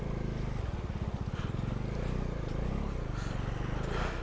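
Bajaj Dominar 250's single-cylinder engine running steadily while the motorcycle is ridden, with a rush of wind and road noise over it.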